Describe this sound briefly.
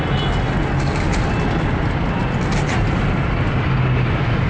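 Domestic pigeons stirring in a wire-mesh loft.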